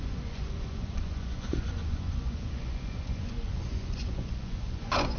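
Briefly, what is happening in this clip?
Small metal clicks and scrapes as a dial indicator and its magnetic-base arm are adjusted and clamped by hand.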